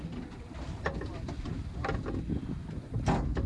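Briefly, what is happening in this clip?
Wind buffeting the microphone over open sea, a dense low rumble, with scattered short clicks and knocks as a fish is played on rod and reel from the boat.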